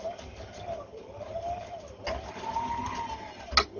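Domestic Brother electric sewing machine stitching through elastic, its motor whine rising and falling in pitch as the foot pedal speeds it up and slows it down. Two sharp clicks, a little after two seconds in and again near the end.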